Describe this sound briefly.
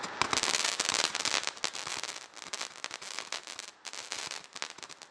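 Large 220-shot roman candles firing, a dense and rapid stream of popping shots with crackle.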